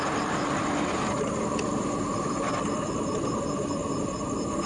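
Crickets chirping in a steady rhythm of a few high chirps a second, over a steady background hiss.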